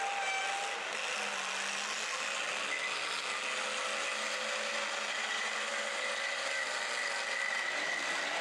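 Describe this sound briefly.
Demolition derby cars' engines running and revving together in a loud, continuous din, their pitches wavering up and down.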